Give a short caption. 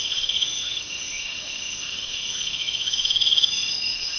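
Night insects chirping: a constant high trilling.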